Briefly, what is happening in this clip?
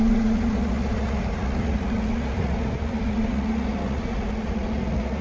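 MAN TGS 26.460 truck's straight-six diesel engine running steadily with a strong, even drone while the hydraulic tipper body is being raised.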